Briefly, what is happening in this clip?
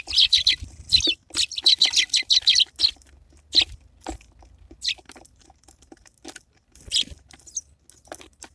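Eurasian tree sparrows pecking and cracking sunflower seeds on a wooden feeder tray: many sharp taps and crunches throughout.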